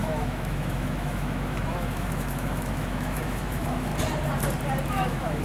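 A steady low engine hum, like a large engine idling, with faint voices of people talking in the background.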